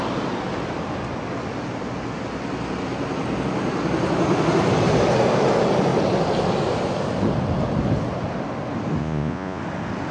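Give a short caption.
Road traffic passing close by: cars and lorries going by one after another, each swelling and fading over a steady traffic rumble.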